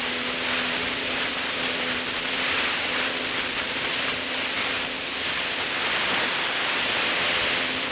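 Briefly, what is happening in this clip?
Dirt bike engine running at a fairly steady pace while riding, its note shifting a few times with the throttle. Loud wind rush over the helmet-mounted microphone is heard through it.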